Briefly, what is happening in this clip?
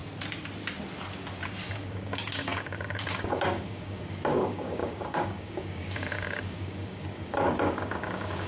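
Steel jaws and parts of a Nova Titan III woodturning lathe chuck being handled: a series of separate sharp metal-on-metal clinks and knocks, each with a brief ring.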